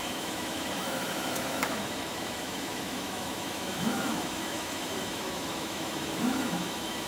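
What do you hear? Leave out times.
Colex Sharpcut flatbed cutting table running as it cuts coroplast sign board: a steady hum with a high whine from the machine and its vacuum hold-down bed.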